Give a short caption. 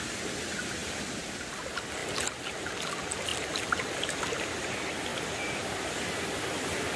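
Shallow mountain stream running over rocks, a steady rush of water.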